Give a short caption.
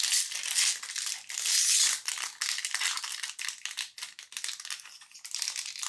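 Hockey trading cards and their packaging being handled.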